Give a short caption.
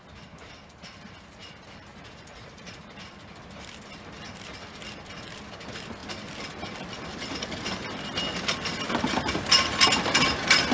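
Narrow-gauge steam train approaching and passing.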